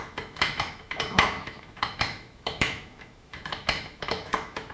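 Repeated sharp metallic clicks of a FLEX airgun's bolt being worked back and forth, about two to three a second. It is a check that the freshly reassembled action, after a valve replacement, moves freely.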